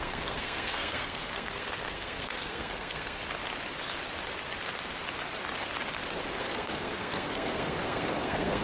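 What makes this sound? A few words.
rain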